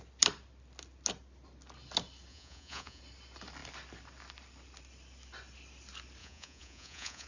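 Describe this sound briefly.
Crunchy glue slime with small beads mixed in, squeezed and pressed by hand.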